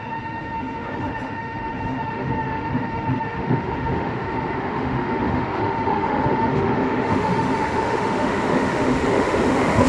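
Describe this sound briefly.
Pendolino ED250 (ETR 610) electric trainset pulling into the station.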